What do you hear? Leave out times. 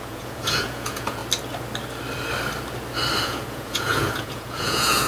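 A person slurping and chewing black-bean noodles: scattered small mouth clicks and smacks.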